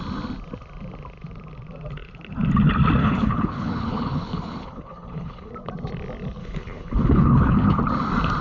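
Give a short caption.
Scuba diver's breathing through a regulator underwater.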